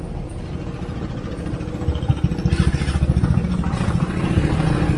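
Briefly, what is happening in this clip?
Vespa scooters' single-cylinder engines running at low speed while creeping forward in a queue.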